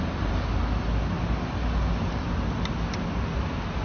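Steady low background rumble, with a few faint light clicks about two to three seconds in.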